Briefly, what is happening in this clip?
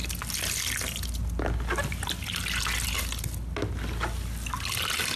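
Small cut sponge pieces squeezed and kneaded by hand in a tub of water to rinse out the soap: wet squelching, with water trickling and dripping out of the sponges.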